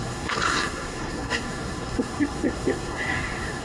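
A single sharp tap about half a second in as things are handled on a craft table, then a soft four-beat chuckle a couple of seconds later.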